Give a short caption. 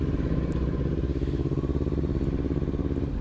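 Kawasaki Ninja 400 parallel-twin engine with an aftermarket slip-on exhaust, idling steadily on fresh oil.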